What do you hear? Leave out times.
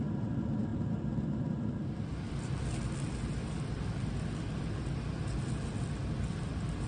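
Steady airliner cabin noise of a Boeing 777-300ER in flight: a continuous rumbling hum of engines and airflow, heaviest in the low range.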